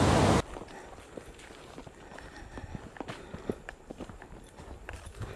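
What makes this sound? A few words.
rapids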